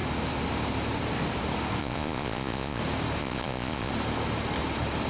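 Steady, even low background rumble with a faint high hiss and no distinct events.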